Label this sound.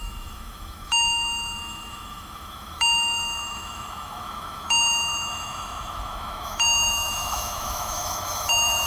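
crossing bell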